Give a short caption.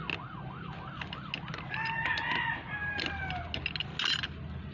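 Pipe wrench clinking against a metal pipe fitting several times.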